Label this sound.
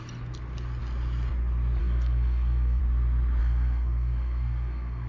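hum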